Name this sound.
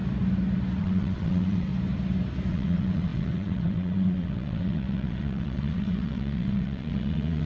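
tractor engine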